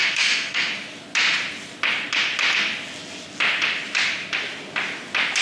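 Chalk writing on a blackboard: a run of sharp taps, each trailing into a brief scratch as a letter is stroked out, about two to three a second and irregularly spaced.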